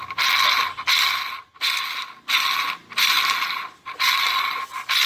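Worn INA ball bearing inside a 2010 Ford Fusion's electric power steering rack, worked back and forth by hand, giving a gritty grinding rattle in about eight strokes. Water got into the steering box, and this bearing is the cause of its rumbling noise.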